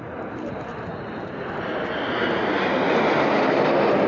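Jet noise from a formation of four BAE Hawk jet trainers, each with a single Rolls-Royce Turbomeca Adour turbofan, flying overhead. The rushing engine noise grows steadily louder as the jets approach.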